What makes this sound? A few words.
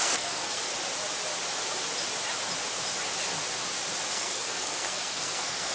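waterfall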